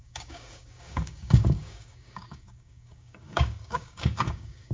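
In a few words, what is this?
workbench handling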